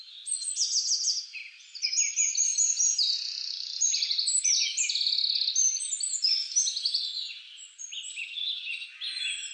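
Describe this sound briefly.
Many small birds chirping and trilling together in a dense, continuous birdsong chorus.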